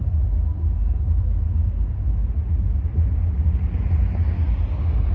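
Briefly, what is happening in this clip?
City street traffic with a steady deep rumble under it.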